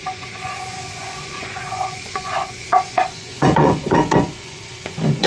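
A utensil stirring pancake batter in a bowl, knocking sharply against the bowl about half a dozen times in quick succession from about two and a half seconds in, with once more near the end. A faint steady sizzle of frying runs underneath.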